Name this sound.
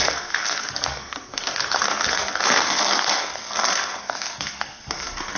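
plastic packet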